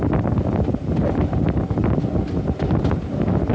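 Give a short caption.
Wind buffeting the microphone held out of a moving heritage railway carriage, over the running noise of the train: a steady low rumble with rapid clatter and knocks from the coaches' wheels on the track.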